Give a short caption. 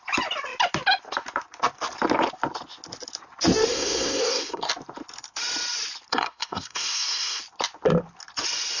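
Hand ratchet backing out the 10mm bolts of the coil-pack bracket on a 5.3 L V8's valve cover: scattered clicks and knocks.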